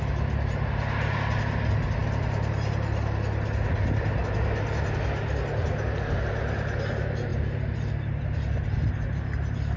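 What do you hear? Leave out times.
Wind buffeting the microphone: a steady low rumble that flutters constantly, with a fainter hiss above it.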